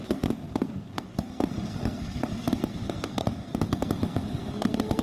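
Aerial firework shells bursting in rapid succession, several sharp bangs a second, in a finale barrage.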